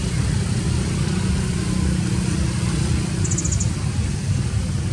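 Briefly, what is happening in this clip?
Wind buffeting the microphone, a loud, unsteady low rumble.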